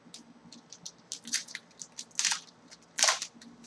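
Trading-card pack packaging crinkling and crackling as a hockey card pack is opened, with three louder crunches of the wrapper.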